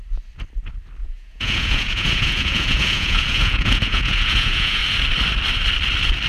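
Wind gusting over the ridge and blowing on the microphone. It is loud and steady from about one and a half seconds in until near the end. Before and after the gust it is quieter, with footsteps scuffing on the stony trail.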